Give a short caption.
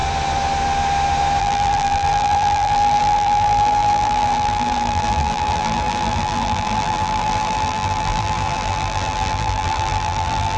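Rebuilt electric motor and hydraulic pump of a 1968 Oldsmobile Cutlass convertible top running. It gives a steady whine that slowly rises in pitch while the hydraulic cylinders move the top, with a low hum underneath.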